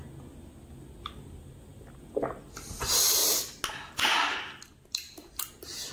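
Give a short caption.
Close-miked mouth sounds of eating pani puri: wet chewing and small smacking clicks.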